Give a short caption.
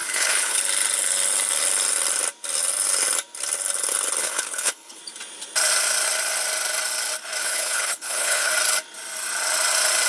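A turning gouge cutting a spinning red cedar blank on a wood lathe, which is being brought into round: a steady, rough scraping hiss in repeated passes.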